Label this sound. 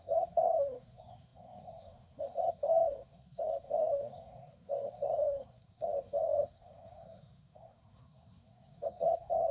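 dove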